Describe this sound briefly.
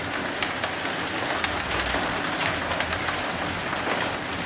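Steady downpour of rain falling on buildings, trees and a street, an even hiss with scattered sharper drop sounds.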